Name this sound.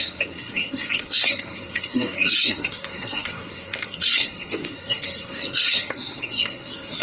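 chick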